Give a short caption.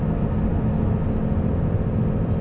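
Vehicle engine and road noise heard from inside the cabin while driving. The engine note climbs steadily.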